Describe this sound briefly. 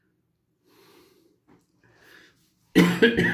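A man coughing.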